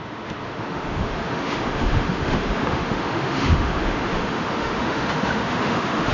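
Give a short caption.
Shallow rocky creek running over stones, a steady rush that grows gradually louder.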